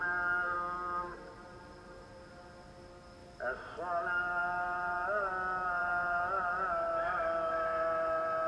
Morning prayer accompanied with the singing of roosters in Çıralı village